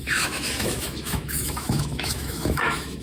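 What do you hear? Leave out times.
A paperback book being handled and opened, its pages turned.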